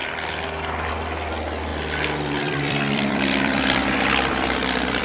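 De Havilland Tiger Moth biplane flying overhead, its four-cylinder Gipsy Major engine and propeller droning steadily. The engine note rises in pitch and grows louder about one and a half seconds in as the aircraft comes closer.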